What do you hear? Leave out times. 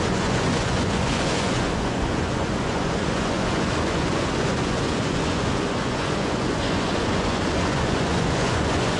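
Sea surf: waves breaking and washing ashore in a steady rush of noise, swelling louder each time a bigger breaker comes in, a few times over the stretch.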